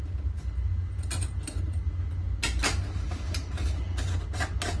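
Metal gun parts and bubble-wrap packing being handled: scattered small clicks and rustles over a steady low hum.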